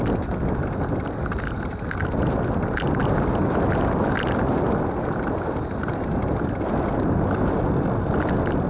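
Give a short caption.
Wind buffeting the microphone of a camera riding along a concrete road, with steady road rumble and scattered light clicks and rattles.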